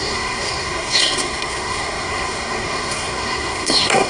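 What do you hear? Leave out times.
Baby ebony chinchilla moving about its cage.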